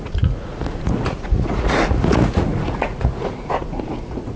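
A person chewing a mouthful of thick, airy pizza crust: a run of soft, irregular mouth clicks and smacks.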